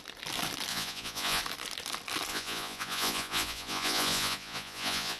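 Clear plastic wrap around a rolled diamond-painting canvas crinkling continuously as hands press it and pull it open, with one sharper crackle about one and a half seconds in.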